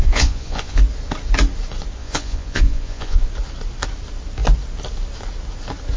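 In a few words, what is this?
trading cards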